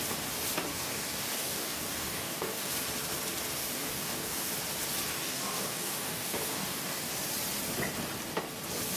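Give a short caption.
Water jets of a train-washing plant spraying steadily against the side of a slowly passing electric commuter train, a loud, even hiss. A few sharp clicks sound through it.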